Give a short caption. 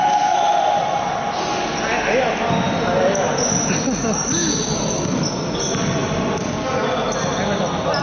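Basketball game sounds in a large indoor hall: the ball bouncing on the court amid players' and spectators' voices, all echoing in the hall.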